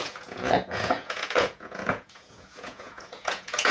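Fingernails picking and scraping at the small cardboard door of an advent calendar, a few faint short scratches and crinkles with a lull in the middle.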